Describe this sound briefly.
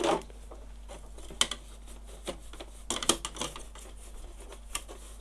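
Dry paintbrush bristles scrubbing and scratching over the shaft and plastic parts inside an HP Laser 107w laser printer, in irregular quick strokes.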